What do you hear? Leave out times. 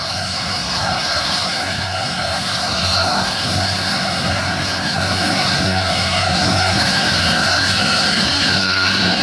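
Tractor engine and a Kuhn front-and-side disc mower combination running while mowing grass: a steady mechanical drone that grows steadily louder as the rig approaches.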